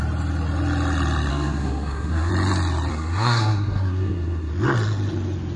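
Ferrari 488's twin-turbo V8 running at low revs as the car pulls away, with two short revs, the sharper one about four and a half seconds in.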